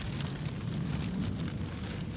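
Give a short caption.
Crisp nylon spinnaker cloth flapping and crackling in the breeze, over a low wind rumble on the microphone.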